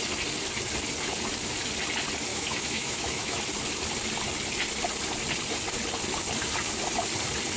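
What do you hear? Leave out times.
Water under full supply pressure gushing in a tall jet out of a two-handle kitchen faucet's valve body, where the handle and stem have blown out because the retaining nut was left off; a loud, steady hissing rush with splattering against the wall and sink.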